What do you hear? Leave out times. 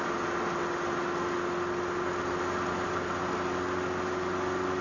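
Opel Kadett GSI's 2.0-litre 8-valve four-cylinder engine, with a tuned exhaust, heard from inside the cabin while cruising, over steady tyre and road noise. The revs hold steady.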